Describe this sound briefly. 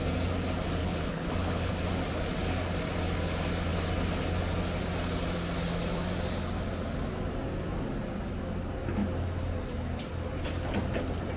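Hyundai 290LC crawler excavator's diesel engine running steadily under load through a full loading cycle.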